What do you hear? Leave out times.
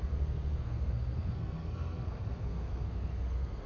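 Slow-moving car traffic in a road tunnel: a steady, loud low rumble of engines and tyres, made boomy by the enclosed rock walls.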